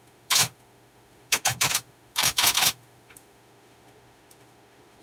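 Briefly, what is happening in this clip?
1960s Smith-Corona Coronet electric typewriter being typed on in rapid bursts of sharp key strikes, with pauses between runs.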